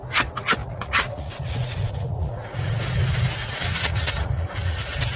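Wind buffeting the microphone, an uneven low rumble throughout, with a few sharp handling clicks and knocks in the first second.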